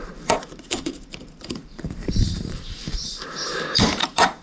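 Sharp metal clicks of circlip pliers working the seeger ring in the bore of a Brembo 16x18 brake master cylinder: two light clicks near the start, soft handling rustle, then a loud click and a smaller one near the end.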